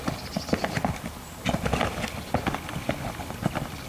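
Horse's hooves striking a sand arena at a canter: a quick, uneven run of hoofbeats.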